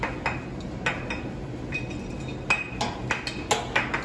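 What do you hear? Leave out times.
A metal spatula and fork clinking, tapping and scraping on a flat steel teppanyaki griddle as fried rice is worked, with many quick sharp taps.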